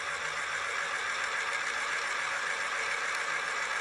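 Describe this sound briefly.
Milling machine spindle turning a 51/64 in twist drill that cuts steadily down into a cast iron crosshead: a constant machine whine over a cutting hiss.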